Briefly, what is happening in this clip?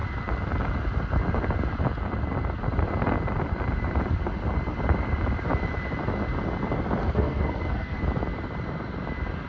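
Combine harvester running as it harvests across the field, heard from a distance as a steady low noise with a thin, steady high whine.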